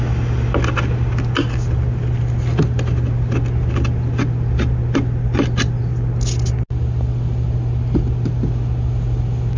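Scattered small clicks and taps of a screwdriver and hands on screws and the plastic dash panel as a 4-inch dash speaker is unscrewed and a new one set in place, over a steady low hum.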